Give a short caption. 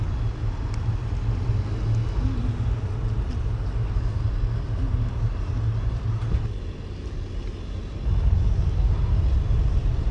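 Steady low rumble and hum of a slowly moving vehicle rolling over asphalt.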